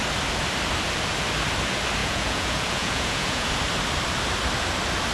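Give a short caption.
Waterfall's rushing water: a steady, even noise with no breaks.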